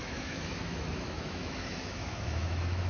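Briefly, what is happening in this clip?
Busy city street traffic noise.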